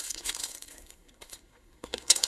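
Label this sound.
shrink-wrap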